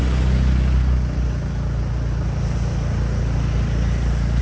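Motor scooter riding along a road: a steady low engine and road rumble, easing slightly about a second in.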